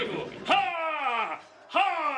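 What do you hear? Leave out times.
Horse whinnying several times in a row, each call wavering and falling in pitch.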